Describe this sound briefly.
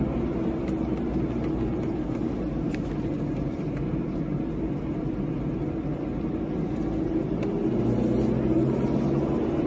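Car engine and road noise heard from inside the cabin while driving.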